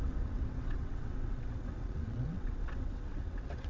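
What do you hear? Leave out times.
Car engine and road noise heard from inside the moving car's cabin.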